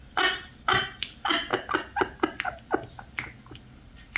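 A woman laughing in short bursts, about four a second, fading out, with one sharp click near the end.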